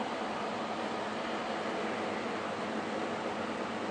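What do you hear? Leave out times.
Steady hiss from the recording microphone, with no other distinct sound.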